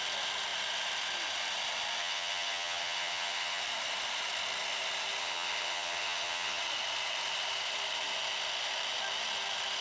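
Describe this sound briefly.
CNC router spindle running with its router bit cutting spiral grooves into a wooden baluster turned on a rotary axis: a steady spindle whine with the hiss of wood being cut.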